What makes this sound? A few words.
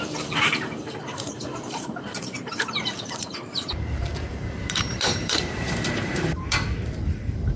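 drill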